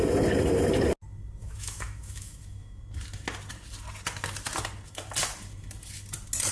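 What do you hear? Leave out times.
Stainless-steel electric kettle heating water.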